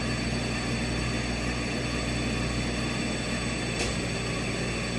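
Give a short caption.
CNC slitting and rewinding machine running, its servo-driven rollers and winding unit making a steady, even drone with several high whining tones over it and a few faint ticks.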